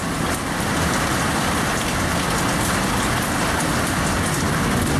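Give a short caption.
Steady rain falling in a thunderstorm.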